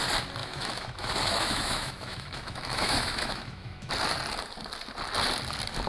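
Clear plastic wrapping crinkling and rustling in repeated bursts as it is pulled off a steel trap bar frame.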